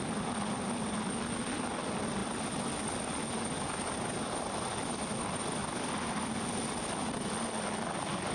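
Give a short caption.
Boeing MH-139A Grey Wolf helicopter's twin turboshaft engines and main rotor running steadily as it goes from the runway into a low hover. A high, steady turbine whine sits over the rotor noise.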